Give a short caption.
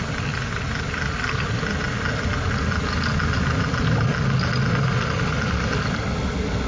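Model BR Class 08 diesel shunter and brake van running along the track, with a steady engine-like running sound.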